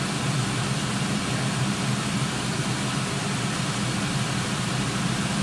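A fan running steadily: an even low hum with a hiss over it, unchanging throughout, with no distinct knocks or clatter.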